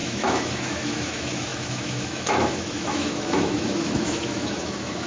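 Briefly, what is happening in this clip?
Spiced masala sizzling gently in mustard oil in a kadai as raw chicken pieces are dropped in, with four short knocks as pieces land.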